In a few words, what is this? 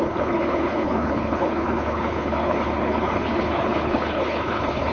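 diesel train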